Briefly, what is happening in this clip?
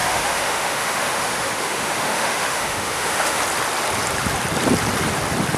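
Turbulent water rushing and churning below the gates of a concrete canal, a steady rushing noise.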